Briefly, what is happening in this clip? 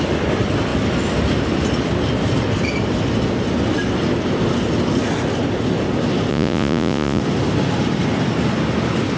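Freight train of tank wagons rolling past on the rails with a steady clatter.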